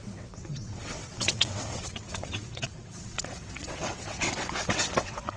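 Dry leaf litter crackling and rustling in irregular clusters of sharp clicks, loudest about one and a half seconds in and again around four and a half seconds in.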